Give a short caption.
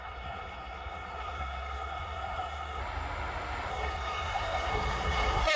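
A Class 66 diesel freight locomotive (66194), with a two-stroke V12 engine, approaching and passing with its train.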